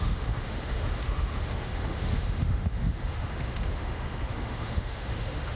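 Wind buffeting the microphone, a heavy, uneven low rumble.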